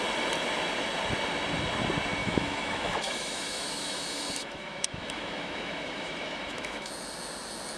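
Locomotive-hauled passenger coaches rolling away over the rails, fading steadily as the train recedes, with a few low knocks from the wheels about two seconds in.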